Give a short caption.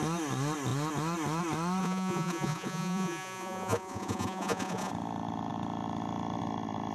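Two-stroke chainsaw cutting into a sengon tree trunk.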